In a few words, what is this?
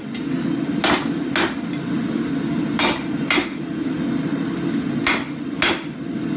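hammer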